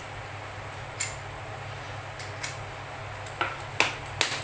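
Several short, sharp clicks and taps of hard PVC pipe pieces being handled and knocked together, the loudest about four seconds in, over a steady low hum.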